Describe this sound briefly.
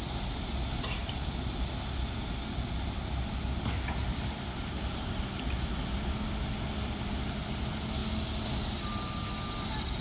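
A Pierce Velocity fire engine and a Ford F-550 ambulance idling in the station bays, a steady low rumble.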